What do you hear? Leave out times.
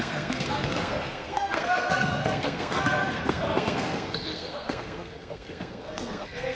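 Indoor futsal play on a hardwood gym court: players shouting and calling to one another, the ball being kicked and bouncing off the floor, all echoing in the hall. Short high sneaker squeaks come through now and then.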